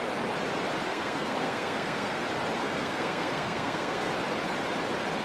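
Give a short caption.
River water rushing over rapids: a loud, steady whitewater rush that does not change.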